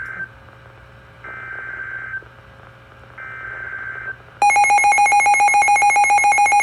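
A Midland NOAA weather radio receiving a new alert: three short bursts of screechy EAS/SAME data tones about a second apart, the coded header of a new warning. About four and a half seconds in, the radio's own alert alarm starts, a loud, rapidly pulsing beep.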